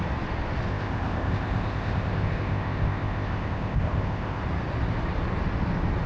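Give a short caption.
Steady low rumble of distant city traffic.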